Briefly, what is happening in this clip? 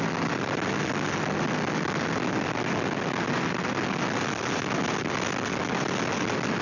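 2018 Kawasaki Ninja 650's parallel-twin engine running under way, heard from the rider's position. The engine note rises and falls with throttle through the bends, over a steady rush of wind and road noise.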